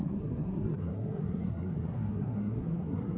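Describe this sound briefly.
Steady rushing drone of a jet airliner's cabin in cruise: engine and airflow noise, even and unbroken.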